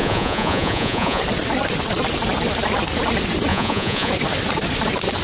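Steady rain ambience, an even hiss with scattered sharper drop ticks.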